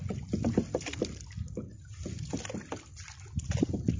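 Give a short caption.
Wet gill net hauled by hand over the side of a small boat: water dripping, splashing and sloshing off the mesh.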